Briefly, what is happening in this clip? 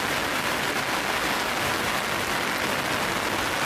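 The Geul river in flood, fast brown floodwater rushing along house walls: a steady, loud rush of water.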